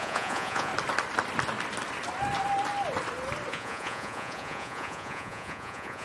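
An audience applauding, the clapping slowly dying away. A single short call, held and then falling in pitch, comes about two and a half seconds in.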